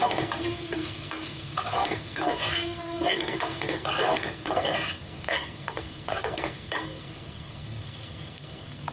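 A spatula stirring and scraping a frying onion-and-spice masala around a metal pot, over a steady sizzle: the spice powders and salt being mixed into the fried onions. The stirring stops about six and a half seconds in, leaving only the sizzle.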